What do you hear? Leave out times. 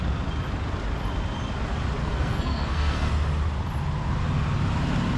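City street traffic: a steady stream of motor vehicles running past, with a few louder swells as vehicles pass close by.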